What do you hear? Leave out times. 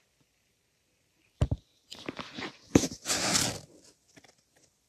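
Handling noise: irregular rustling and crunching with a few knocks.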